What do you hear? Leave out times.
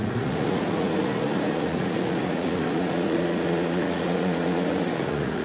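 An engine running steadily.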